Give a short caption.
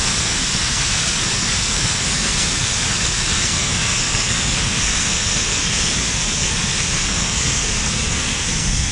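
A broad river cascade in flood: brown floodwater pouring over the rock steps with a loud, steady rush of water.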